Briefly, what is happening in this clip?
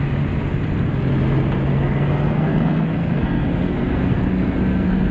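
2009 Yamaha Vector snowmobile's four-stroke three-cylinder engine running under way on the trail.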